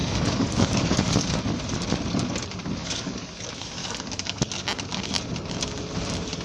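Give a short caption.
Road noise heard from inside a moving vehicle, with a low, uneven rumble and many small knocks and rattles, mixed with wind buffeting the microphone at the side window.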